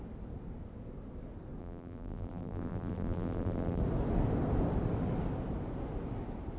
Sunset at the Swakop...
recordings are archived here: